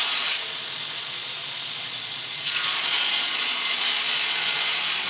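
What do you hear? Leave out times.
Electric bench circular saw (ripping saw) starting up and running. It rips a wooden plank in four passes: each cut is louder and rasping, and the blade spins freely between cuts.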